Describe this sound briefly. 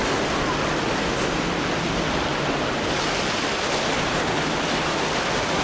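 Steady rush of surf and wind, with the faint low hum of a Suzuki outboard motor running underneath; the hum comes and goes.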